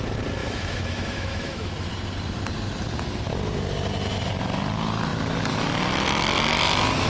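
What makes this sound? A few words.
motorcycle engine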